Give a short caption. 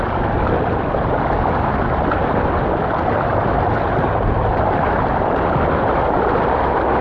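Bicycle wheels rolling through floodwater over the road, a steady wash of splashing water.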